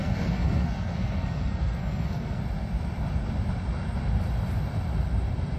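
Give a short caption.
Freight train rolling away after passing at speed: the rumble of its wheels on the rails gradually fades.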